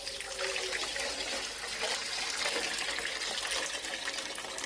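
Water poured in a steady stream from a kettle into a stainless-steel bowl, splashing as the bowl fills.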